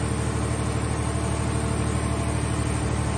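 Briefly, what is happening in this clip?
Heavy hydraulic machinery (the car-shell baler and its grab loader) running steadily, a low drone with a constant hum.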